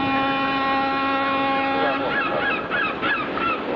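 Gulls calling over water, several short calls in quick succession from about halfway through, over a steady, held tone with many overtones.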